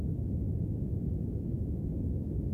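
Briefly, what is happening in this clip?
Steady, muffled white noise with its high end filtered away, leaving a deep, even rush that does not change.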